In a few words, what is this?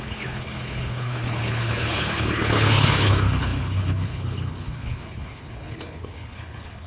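vehicle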